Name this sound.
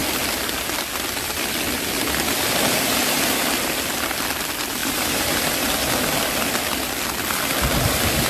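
rain and surf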